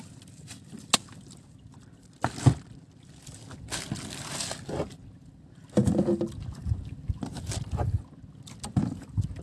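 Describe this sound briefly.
Handling noises on a small fishing boat's deck.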